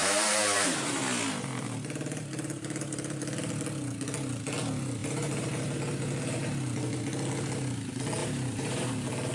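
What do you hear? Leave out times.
A Yamaha Jupiter Z's single-cylinder four-stroke engine, bored up to 200cc, runs at a steady fast idle through an open exhaust.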